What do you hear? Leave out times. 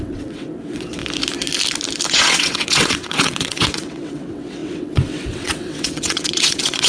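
Foil wrappers of Bowman Chrome baseball card packs crinkling and tearing as they are opened by hand, in several spells.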